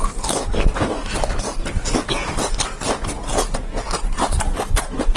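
Close-miked chewing of a fried cake with a crisp crust: a quick, irregular run of small crunchy clicks.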